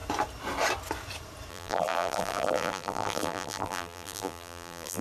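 A hard white plastic cover knocking and rattling as it is fitted by hand over a marine fish finder display: a cluster of quick clicks and knocks about two seconds in.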